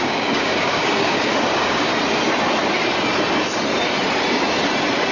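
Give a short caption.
Freight train rolling past close by, its tank cars and covered hoppers making a steady loud noise of steel wheels on rail.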